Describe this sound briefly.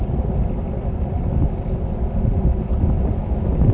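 Steady low rumble of wind and road noise on a moving camera's microphone, with a few brief knocks.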